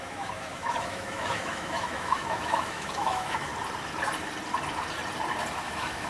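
Swimming pool water lapping and gurgling: a steady wash of moving water with small bubbling blips, starting abruptly just after the opening.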